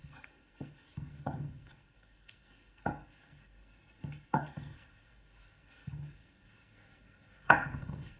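Irregular handling knocks and soft thumps as hands press and smooth fondant over a cake on a glass plate resting on a wooden table, about half a dozen in all, the sharpest about seven and a half seconds in.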